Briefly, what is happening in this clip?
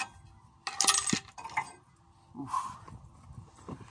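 Steel pry bar and a brake pad worn down to its steel backing plate clinking and scraping against the caliper carrier of a Ford Transit's front disc brake as the outer pad is levered out. Repeated light metallic clicks and knocks.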